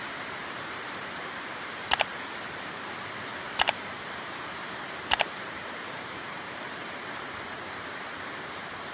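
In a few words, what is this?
ambient noise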